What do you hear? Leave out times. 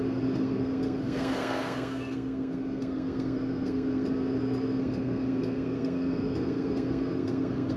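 Drilling rig floor machinery running steadily.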